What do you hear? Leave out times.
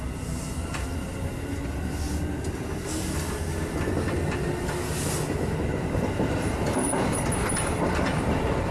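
Seibu Shinjuku Line electric commuter train pulling away from a station, heard from the driver's cab. The traction motors' whine rises in pitch and the running noise grows steadily louder as it gathers speed, with a few sharp clacks as the wheels cross rail joints.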